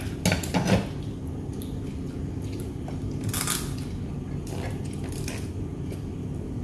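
Steamed mud crab shell being cracked and picked apart by hand, with scattered small cracks and clicks and one louder crunch about three and a half seconds in, over a steady low hum.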